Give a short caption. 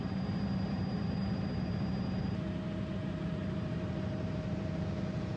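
Helicopter engine and rotors running steadily in flight, heard from inside the cabin: a constant low hum with a few steady high whining tones.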